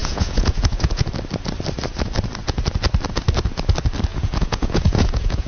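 Disposable-gloved fingers rubbing and tapping on a brain model close to the microphone: a quick, uneven run of soft taps and low thuds.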